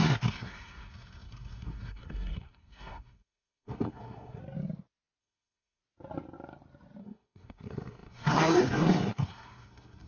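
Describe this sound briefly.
Leopard calling.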